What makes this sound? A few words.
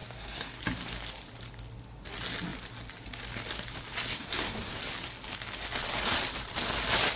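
plastic bag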